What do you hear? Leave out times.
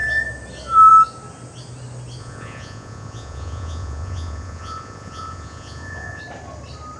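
Pied butcherbird singing: clear, flute-like whistled notes, single or in short phrases with a few quick upward slurs, spaced out by pauses.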